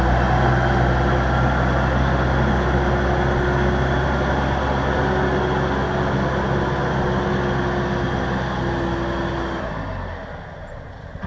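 Everun ER1500F compact wheel loader's engine running steadily while plowing heavy wet snow, with a steady whine on top. The engine sound drops away about nine and a half seconds in, leaving a couple of faint knocks.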